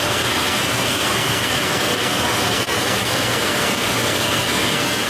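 Steady, fan-like machinery noise: an even hiss with a low hum underneath. It drops out for an instant about two and a half seconds in, then carries on unchanged.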